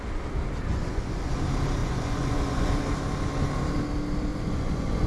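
Kawasaki Z650's parallel-twin engine running steadily at road speed, its note partly buried under heavy wind rush on a helmet-mounted camera.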